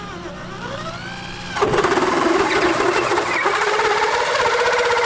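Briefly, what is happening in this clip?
Cordless drill with a 3¼-inch hole saw: the motor whines as it spins up, its pitch dipping and rising.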